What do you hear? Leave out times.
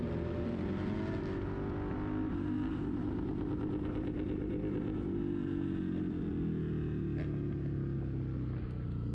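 Dirt bike engine running at speed, its pitch rising and falling again and again as the rider accelerates, shifts and backs off the throttle.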